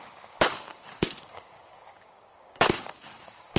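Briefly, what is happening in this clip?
Imperial Dragon 'Kung Fu' 200-gram, 20-shot consumer firework cake firing.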